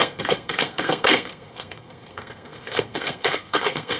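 A deck of tarot cards being handled: shuffled in the hands and dealt onto a cloth-covered table, making quick runs of sharp card clicks. The clicks ease off about halfway through, then pick up again near the end.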